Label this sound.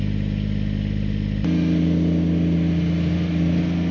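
tractor engine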